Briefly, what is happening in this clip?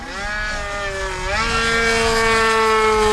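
Radio-controlled model airplane flying overhead, its motor and propeller giving a steady pitched drone.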